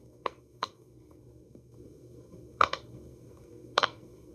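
Bubbles of a round silicone Pop-It fidget toy pressed by fingers, giving sharp little pops: two in the first second, then one near three seconds and one about four seconds in.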